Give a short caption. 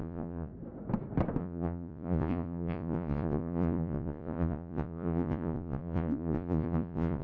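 Dense, irregular crackling and clattering from the film's soundtrack: many sharp clicks in quick, uneven succession over a continuous low rumble, with no steady beat or tune.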